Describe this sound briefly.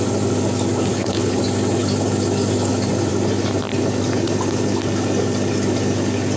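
Aquarium sponge filter bubbling steadily, over a steady low hum.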